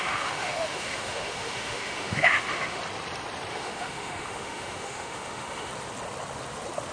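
Steady rush of river water spilling over a broken concrete slab and old pilings. Two brief louder sounds stand out, one at the very start and one about two and a half seconds in.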